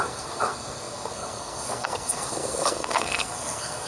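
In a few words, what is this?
insects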